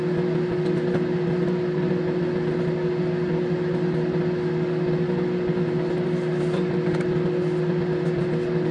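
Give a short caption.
Steady low electrical hum of an appliance running.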